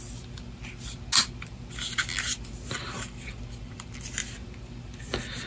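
Plastic model-kit parts being snapped together by hand: one sharp click about a second in, then faint handling rustles and a lighter click near the end. The click is the two halves of the USS Grissom snap kit's lower hull snapping into place.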